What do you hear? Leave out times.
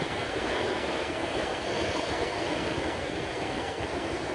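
Sea waves breaking and washing over granite shore rocks: a steady rushing surf that swells now and then as a wave hits.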